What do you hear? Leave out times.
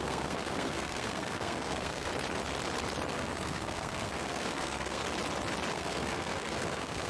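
MiniMax ultralight's Hirth F33 single-cylinder two-stroke engine running steadily in flight, mixed with heavy wind rush over the microphone in the open cockpit.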